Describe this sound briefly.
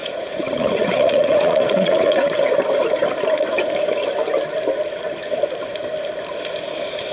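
Scuba breathing heard underwater.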